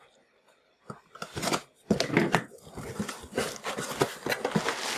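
Cardboard box flaps being folded back and inflated plastic air-pillow packing rustling and crinkling under a hand, starting about a second in as a run of irregular crackles and scrapes.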